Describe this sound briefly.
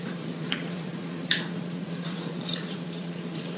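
Metal fork clinking and scraping against a ceramic bowl of macaroni and cheese, with soft wet chewing, over a steady low hum.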